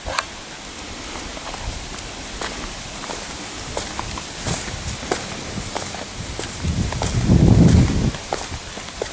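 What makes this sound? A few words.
footsteps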